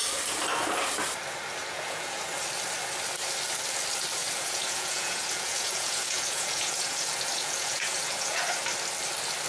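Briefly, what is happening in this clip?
Fish frying in shallow oil in a pan, a steady soft sizzle.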